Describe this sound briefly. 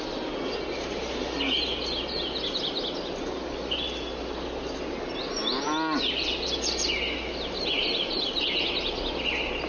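Farmyard ambience: small birds chirp throughout.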